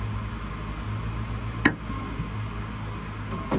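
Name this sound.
3D printer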